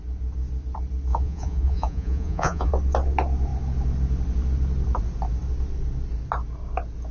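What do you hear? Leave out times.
Silicone pop-it fidget toy's bubbles being pressed in by fingers, giving a string of sharp pops.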